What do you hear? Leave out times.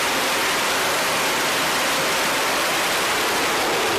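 Loud, steady roar of jet engines on an aircraft carrier's flight deck.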